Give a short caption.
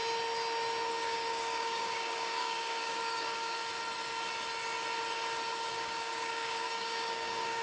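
Benchtop table saw running with a steady high whine while a drawer-front board is fed through the spinning blade and cut.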